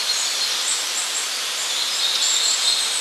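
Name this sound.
bird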